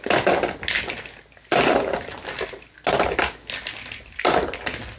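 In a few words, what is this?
plastic toys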